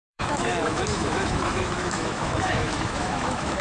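Background chatter of several voices, starting about a third of a second in, with a few faint sharp clicks.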